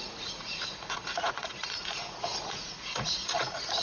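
Small plastic wiring-harness connectors being handled and plugged in behind a steering wheel: light ticks and rustles, with one sharper click a little after three seconds in as a connector latches.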